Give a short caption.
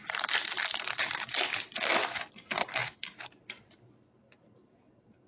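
Foil trading-card pack wrapper torn open and crinkled by hand.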